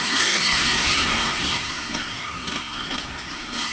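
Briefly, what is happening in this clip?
Dirt bike engine revving up and down under racing load, picked up by an onboard camera with wind noise and knocks from the rough ground.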